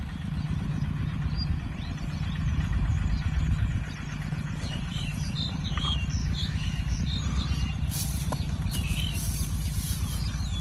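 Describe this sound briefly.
Outdoor ambience.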